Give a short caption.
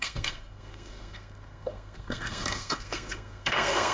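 Stainless steel mixing bowl of a Monsieur Cuisine Connect food processor being lifted out and handled: scattered light metal clinks and knocks.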